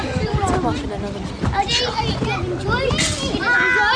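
Several children's voices overlapping in play, calling and chattering, with one louder shout about three seconds in.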